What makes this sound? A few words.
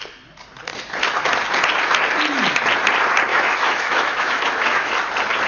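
applause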